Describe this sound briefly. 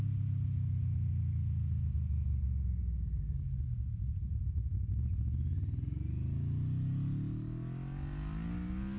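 1992 Yamaha Vmax 1200's V4 engine through Delkevic slip-on exhausts, heard from the rider's seat. It runs steadily.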